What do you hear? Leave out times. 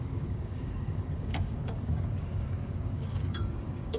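Handling noise from a tweed jacket on its hanger.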